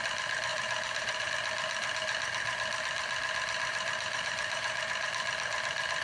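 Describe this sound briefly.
Small homemade steam engine running: a drink-can boiler drives a syringe piston and CD flywheel, with a rapid, even clatter that keeps up without letting up.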